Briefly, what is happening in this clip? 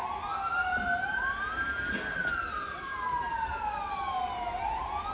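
Fire engine sirens wailing, two of them out of step.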